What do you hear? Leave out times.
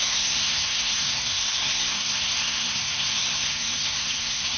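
Two beef steaks frying in butter in a nonstick wok, a steady sizzle throughout.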